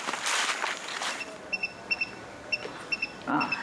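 Soft rustling in the first second, then a string of short, high chirps, several in quick pairs, from a small bird.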